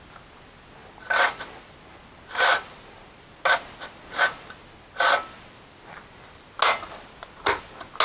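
Handling noise from a petrol chainsaw being picked up and moved: five short scraping swishes about a second apart, then four sharp plastic-and-metal clicks near the end.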